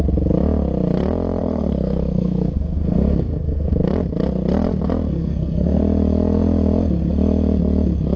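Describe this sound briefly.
Yamaha YZ450F's single-cylinder four-stroke engine being ridden hard, its pitch rising and falling constantly with the throttle, with frequent knocks and rattles from the bike over rough ground.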